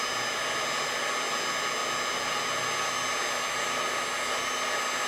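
Heat gun blowing steadily with a constant whine, heating a thermal plate from below to melt the solder under two new power MOSFETs.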